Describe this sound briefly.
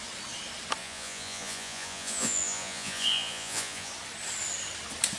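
Footsteps pushing through undergrowth and dry bamboo leaf litter.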